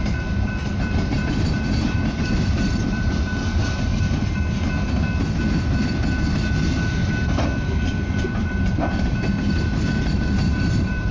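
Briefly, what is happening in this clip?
Freight cars of a slow mixed freight train rolling past: a steady rumble of steel wheels on rail, with a few sharp clanks scattered through it and a thin steady high tone underneath.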